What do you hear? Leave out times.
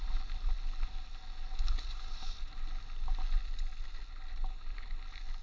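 Heavy wind buffeting on the microphone and tyres rolling over a dirt trail as a mountain bike descends at speed, with a few brief knocks and rattles from the bike over bumps.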